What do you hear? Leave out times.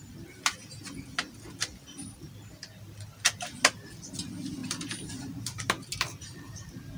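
Clinks, knocks and rattling of the steel pipes, cup and fittings of a homemade waste-oil camping stove being handled and set down.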